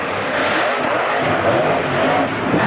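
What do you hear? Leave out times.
Mega truck engines revving hard.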